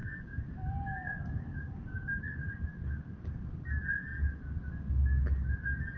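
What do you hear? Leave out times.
Night countryside ambience.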